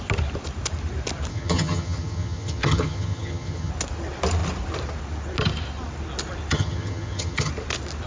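A basketball bouncing on an asphalt driveway: separate sharp thuds a second or more apart, the loudest about two and a half seconds in and about five and a half seconds in.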